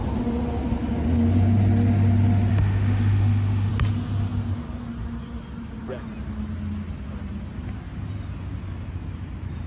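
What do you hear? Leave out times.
A volleyball being struck by hands and forearms in a rally.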